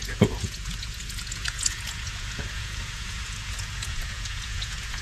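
Roux and vegetables sizzling steadily in a pot, with a few faint knocks, as a can of Rotel diced tomatoes is poured in.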